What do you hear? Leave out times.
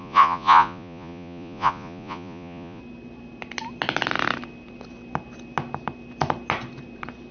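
Fart-noise slime being squeezed and worked by hand in and around its plastic cup: scattered sticky clicks and smacks.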